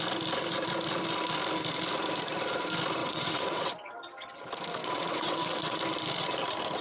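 Black straight-stitch domestic sewing machine running as it stitches a seam, in two steady runs: it stops briefly about four seconds in, then runs again until just before the end.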